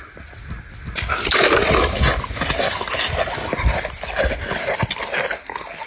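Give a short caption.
A German Shepherd sniffing and panting close by, with water and slush sloshing and dripping as an ice skimmer is worked in a fishing hole.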